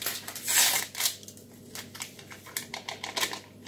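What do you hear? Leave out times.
Paper baking powder sachet crinkling as it is opened and shaken out over a bowl.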